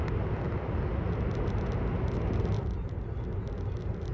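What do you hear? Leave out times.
Steady running noise of a CR400BF Fuxing high-speed electric multiple unit heard from on board: a low rumble under a rushing hiss.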